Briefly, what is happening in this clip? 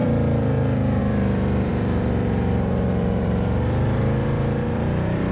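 Dodge Charger's engine held at high revs in a burnout, its rear tyres spinning on the pavement and throwing smoke.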